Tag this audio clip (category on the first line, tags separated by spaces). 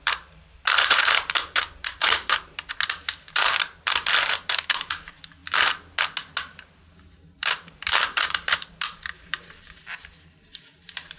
Sound effects > Objects / House appliances
squeaking plastic toy Rubiks creaking scratch